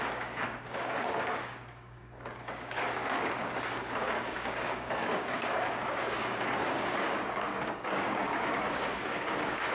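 Brown kraft paper being gathered and folded by hand on a hard floor, giving a continuous crinkling rustle that pauses briefly about one and a half seconds in, over a faint steady low hum.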